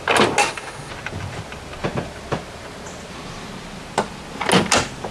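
A few light clicks and knocks from handling tools hung on a pegboard, in two close pairs about half a second in and near the end, with fainter ticks between, over quiet room tone.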